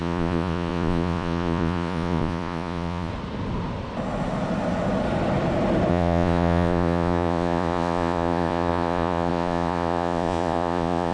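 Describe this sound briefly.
CP electric passenger train running past: a steady rumble of wheels on rails.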